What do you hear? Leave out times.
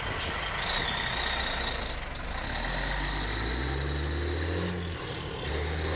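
Caterpillar 3406B diesel of a Peterbilt 362 cabover semi running steadily.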